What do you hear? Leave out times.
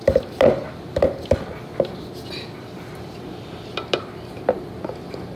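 Stainless steel mixing bowl knocking and clattering against the rim of a plastic bowl as salad is tipped out of it.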